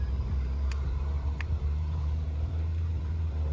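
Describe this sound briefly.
Large brush-and-stump bonfire burning hard: a steady low rumble of flame with a few sharp crackles and pops.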